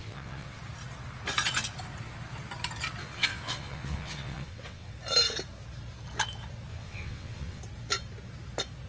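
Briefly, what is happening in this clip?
Scattered clinks and light knocks of glass tea cups, dishes and plastic containers being handled and set down, over a steady low rumble.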